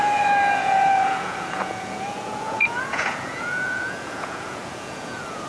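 Electric motor and propeller of an FMS Cessna 182 RC model plane whining. The pitch sags slightly at first, then rises steeply about three seconds in as the throttle is opened and the plane climbs out. A short beep sounds near three seconds in.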